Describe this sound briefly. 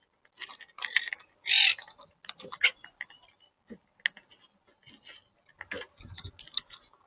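Monk parakeets feeding at a seed feeder.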